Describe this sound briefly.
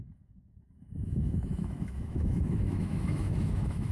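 Ford F-150 pickup truck driving hard in circles on snow, its engine and spinning tyres making a loud rumbling noise mixed with wind buffeting on the microphone.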